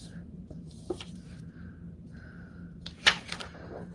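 A flat plastic board rubbed over computer paper laid on a slab of polymer clay, soft scraping strokes that smooth the seams between pieced cane slices, then a single sharp clack about three seconds in as the board and paper are handled.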